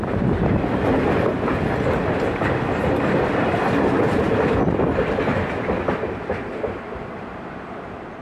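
Container wagons of a freight train rolling past at speed, steel wheels running on the rails with a few sharp clacks early on. The sound gets steadily quieter over the last few seconds.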